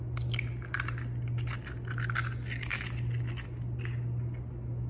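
Eggs being cracked with a metal spoon over a ceramic bowl: a string of sharp taps and the crackle of the shell being broken and pulled apart, loudest about one second and three seconds in.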